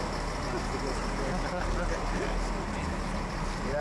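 Bus engine idling, a steady low rumble, with people talking faintly and a laugh about two seconds in.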